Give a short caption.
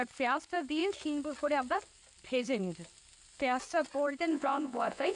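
Food frying in hot mustard oil in a pan, a steady sizzling hiss, with stirring. A voice comes in over it in several short stretches.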